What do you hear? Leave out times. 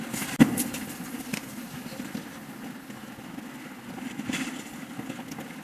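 Steel tubes of a flat-pack stand clinking and knocking as they are handled and fitted together.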